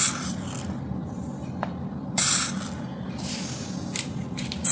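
Hot soldering-iron tip at about 350 °C dipped in a glass of water, hissing in short sizzles three times: at the start, about halfway and near the end.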